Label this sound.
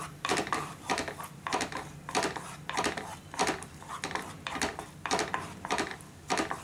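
spatula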